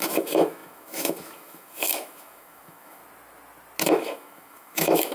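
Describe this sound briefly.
Small knife slicing a garlic clove on a plastic cutting board.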